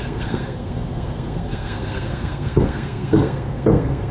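A run of sharp, dull thuds, evenly spaced about two a second, starting a little past halfway. Before them there is a quieter stretch with faint high whistling tones.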